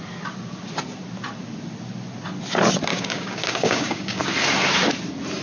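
Paper pages of a large sketchbook rustling as they are handled and moved. The first half is almost quiet, then come several short rustles and scrapes.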